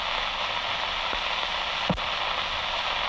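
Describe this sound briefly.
Old-radio-style static.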